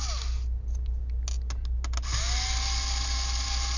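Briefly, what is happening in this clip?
Cordless electric screwdriver with a Phillips bit backing out laptop battery screws.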